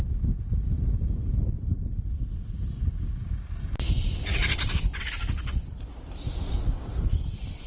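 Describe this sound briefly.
A flock of vultures squabbling over a carcass, giving harsh calls off and on.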